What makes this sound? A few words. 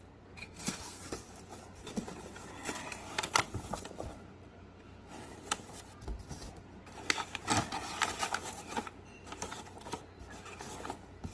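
paper rustling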